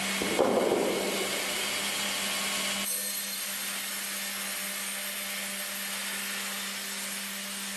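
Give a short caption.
Hydraulic vertical band saw cutting lengthwise through a squared log on a sawmill carriage: a steady hiss of the blade in the wood over a constant machine hum.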